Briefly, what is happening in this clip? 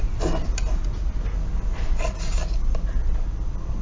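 Repeated scraping and rubbing on an iPhone logic board as old solder is cleaned off the chip pads for reballing, over a steady low hum.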